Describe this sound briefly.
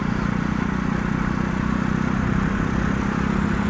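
RX9 50 cc motorcycle engine running steadily at a constant cruise, a low even hum.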